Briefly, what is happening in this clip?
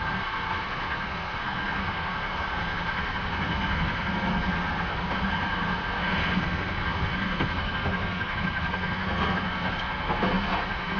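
Hankyu 9300 series electric train running at steady speed, heard from inside the carriage. A constant rumble of wheels on rail carries a steady whine.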